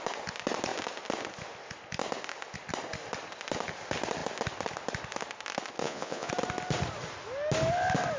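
Aerial fireworks going off: a dense run of sharp crackles and pops from bursting shells and cakes. Near the end comes a short tone that rises and then falls.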